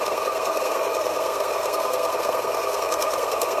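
Electric sewing machine running steadily at an even speed, stitching a decorative entredeux stitch around a circle on a circular embroidery attachment.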